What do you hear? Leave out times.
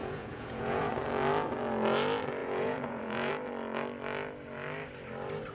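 A Dodge Charger doing donuts: the engine revs rise and fall over and over while the spinning rear tyres screech.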